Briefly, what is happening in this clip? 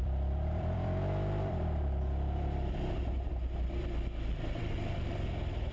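Porsche 997.2 Carrera GTS 3.8-litre flat-six exhaust heard at the quad tailpipes on the move.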